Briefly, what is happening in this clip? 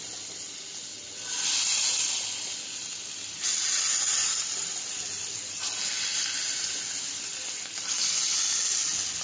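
Hilsa fish steaks going into hot oil in a frying pan.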